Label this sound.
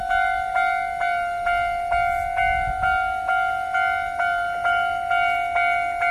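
level crossing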